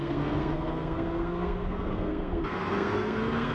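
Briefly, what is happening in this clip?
Brabus SLS AMG Biturbo 700's twin-turbo V8 accelerating under load, its note climbing steadily through the revs.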